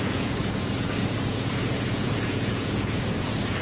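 Felt chalkboard eraser wiping across a chalkboard in repeated faint strokes, a few a second.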